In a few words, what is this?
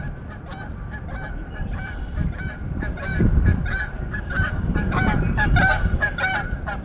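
bird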